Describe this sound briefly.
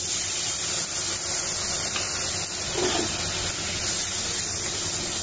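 Curry sizzling loudly in a hot iron wok as it is stirred with a spatula.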